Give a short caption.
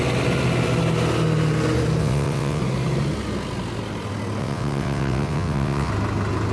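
Diesel engines of two 60 HP tractors, a Farmtrac 6055 PowerMaxx and a Sonalika DI 60, running while chained together in a tug-of-war.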